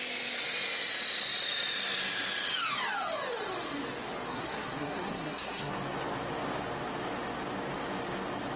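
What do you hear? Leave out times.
DeWalt miter saw motor whining up to speed, running while the blade is brought slowly through wooden picture-frame moulding for a 45-degree miter cut, its whine slowly falling in pitch during the cut.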